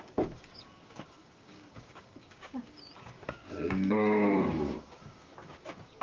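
Cow mooing once, a single call of a little over a second, about four seconds in. A sharp knock comes near the start.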